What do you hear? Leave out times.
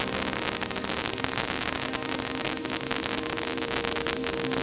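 Analog cable TV static from a channel with a very weak, snowy signal: a steady hiss with a hum and a faint steady tone underneath.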